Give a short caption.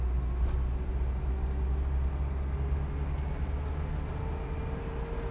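Engine and road noise heard from inside a vehicle's cabin while driving: a steady low rumble under a humming engine tone that slowly rises and falls.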